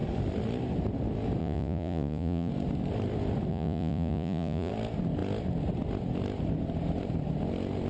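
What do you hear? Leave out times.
Dirt bike engine running hard under throttle on a trail.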